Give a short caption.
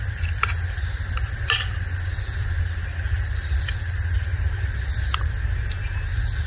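Steady, high-pitched insect drone from the surrounding woods.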